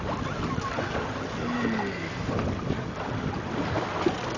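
Wind buffeting the microphone over the steady wash of open sea water against a boat's hull.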